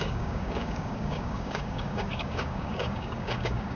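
Steady hum inside a car cabin, with scattered small clicks and crunches of someone eating and a plastic fork in a foam takeout box.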